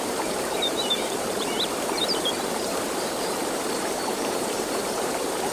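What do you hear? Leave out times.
Small birds chirping over a steady rushing background.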